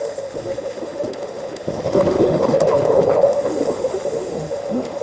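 Underwater water noise with bubbling, swelling about two seconds in and fading again toward the end.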